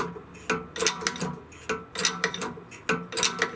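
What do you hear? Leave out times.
Hand-pumped hydraulic shop press being pumped under load.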